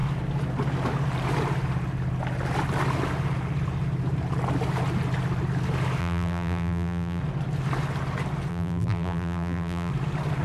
Embouchure du Sierroz, Aix-les-Bains, France - Vagues
Sur les berges du lac dans les rochers, vagues et passages de bateaux sur le lac du Bourget.